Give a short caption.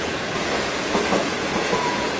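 Type 25Z passenger coaches of a through train rolling past at speed, their wheels running noisily over the rails.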